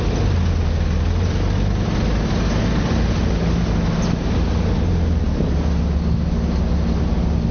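Vehicle engine running at a steady speed: a low, even drone with steady humming tones under a noisy wash.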